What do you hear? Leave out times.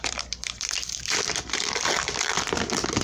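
Foil Pokémon booster pack wrapper being torn open and crinkled.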